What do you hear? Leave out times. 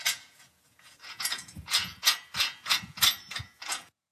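Rapid runs of clicking as the hitch bolts are run in.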